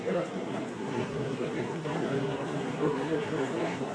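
Steady running rumble of a passenger train heard from inside the carriage, with faint voices in the background.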